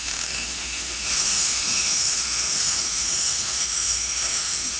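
Small clockwork wind-up toys: the winding key clicks through its ratchet, then from about a second in the spring-driven gears whir steadily as the toys walk across the table.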